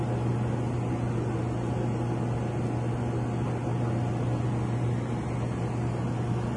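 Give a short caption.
Aquarium air pump humming steadily, a low mains-pitched buzz with a hiss of air behind it.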